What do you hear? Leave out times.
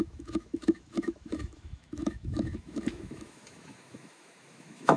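Metal spoon scraping the flesh out of the inside of a raw pumpkin.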